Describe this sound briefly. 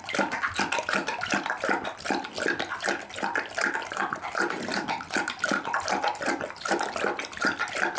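Pit bull lapping liquid from a glass bowl, close-miked.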